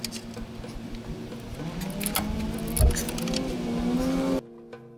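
Ratchet strap being cranked tight to compress a polyurethane radius arm bushing: a few sharp clicks from the ratchet, and a creak that slowly rises in pitch as the strap takes up tension. The sound cuts off suddenly near the end.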